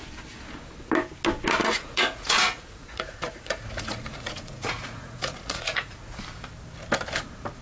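Metal trading-card tin being pried open and handled: a quick run of sharp metallic clicks and clanks from the lid about a half to two and a half seconds in, then lighter ticks and taps as the contents are handled.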